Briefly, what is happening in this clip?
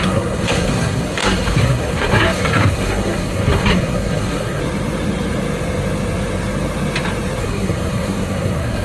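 A diesel engine running steadily under a JCB 3DX backhoe loader as it works its bucket in the river. Sharp knocks and clacks come in clusters through the first two thirds.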